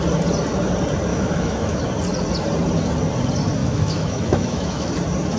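Airbus A321-200 jet engines running steadily at taxi power, a continuous rumble with a thin, high whine, as the airliner rolls along the taxiway. A sharp click comes just as it begins.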